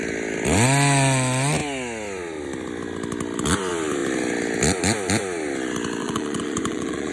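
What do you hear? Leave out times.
Stihl MS 260 Pro two-stroke chainsaw limbing a felled sweet gum. It is revved in repeated short bursts that rise and fall as it cuts, dropping back to idle between cuts.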